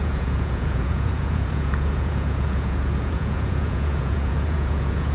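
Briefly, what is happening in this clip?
Steady low hum with a hiss of background noise. A few faint, brief clicks are scattered through it.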